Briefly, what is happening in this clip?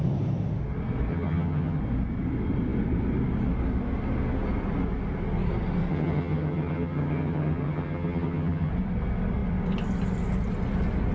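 Steady, loud cabin noise of a Boeing 777-300ER in cruise: a deep, even rumble of engines and airflow.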